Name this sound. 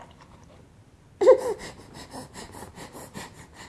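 baby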